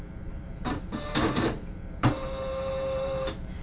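Husqvarna Viking Designer Jade 35's embroidery unit moving the hoop into position as a design is loaded: short bursts of motor whirring, a knock a little past halfway, then a steady hum for about a second.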